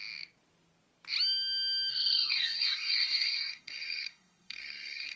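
BFO metal detector's speaker tone changing pitch as a smartphone is moved over its search coil, the beat note shifting as the metal in the phone comes near. A short tone comes first, then a longer one that rises, holds steady and glides down, then two short tones near the end.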